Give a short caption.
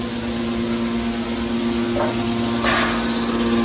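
Hydraulic scrap metal baler's electric motor and hydraulic pump running with a steady hum.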